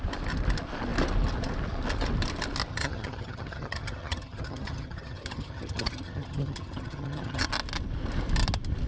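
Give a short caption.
Mountain bike riding down a dry dirt trail: wind rumbling on the microphone, tyres running over loose dirt, and the bike rattling over bumps in frequent sharp clicks.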